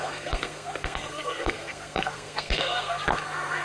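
Schoolyard background of distant children shouting and playing, with sharp knocks about every half second.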